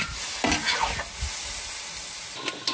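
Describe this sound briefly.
Metal spatula stirring and scraping vegetables in a large wok sizzling over a wood fire, quick repeated strokes over a steady hiss.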